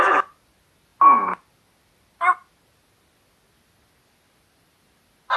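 Chopped, voice-like fragments from a necrophonic ghost-box app: four brief croaky bursts cut off sharply, with dead silence between them and the longest gap, about three seconds, before the last. The uploader takes them for spirit voices saying 'come' ... 'see'.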